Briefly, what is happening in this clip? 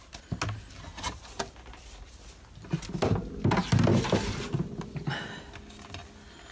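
Handling noise on a craft desk: small clicks and taps as round metal magnets are lifted off a magnetic board, with card stock sliding and rustling.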